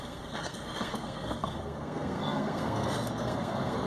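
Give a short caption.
Volvo B7TL double-decker bus's 7.3-litre diesel engine and ZF gearbox running on the move.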